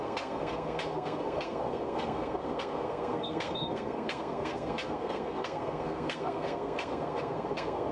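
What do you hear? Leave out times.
Interior running sound of an Izuhakone Railway 1300 series electric train car at speed. A steady rumble of wheels on rail is broken by frequent clicks and clanks from the rail joints and the rattling gangway plate, over the steady hum of the air conditioning running hard.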